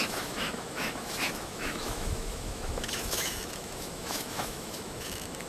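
Bee smoker's bellows being squeezed in a series of short, irregular puffs of air, as smoke is worked into a hive before it is opened.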